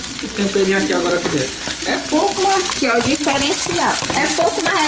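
Chopped mortadella and scrambled egg sizzling in a frying pan while being stirred with a spatula; chopped tomato and coriander are tipped into the pan from a plastic tub near the end.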